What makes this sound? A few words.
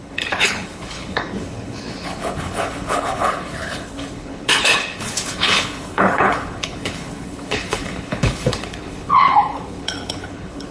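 meat mallet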